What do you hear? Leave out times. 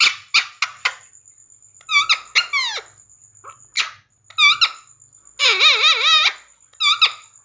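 Rose-ringed parakeets calling in repeated harsh bursts of squawks and chatter.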